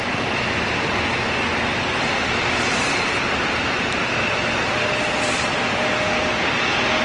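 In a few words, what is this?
jet engine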